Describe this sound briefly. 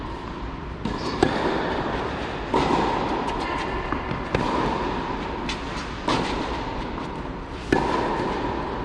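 Tennis rally on a clay court.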